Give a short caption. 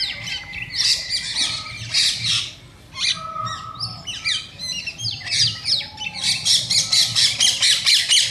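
Birds chirping and calling in short, high calls.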